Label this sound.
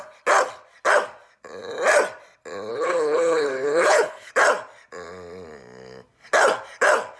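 dog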